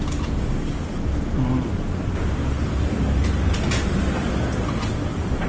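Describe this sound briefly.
A steady low rumble with scattered sharp clicks and knocks from handling at a front-loading coin-operated washing machine.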